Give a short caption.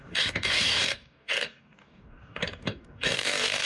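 Tenwa half-inch-drive cordless brushless impact wrench hammering on a car wheel's lug nuts in repeated bursts.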